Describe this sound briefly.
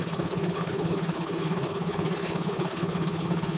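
CNY E900 computerized embroidery machine stitching a design, a steady, even mechanical running hum as the needle works and the hoop carriage moves the fabric.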